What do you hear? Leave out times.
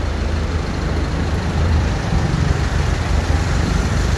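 Steady surf breaking on a sandy beach, under a heavy, constant low rumble of wind on the microphone.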